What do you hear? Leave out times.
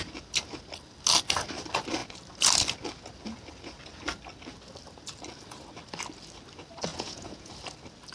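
Crisp papad crunching as it is bitten and chewed.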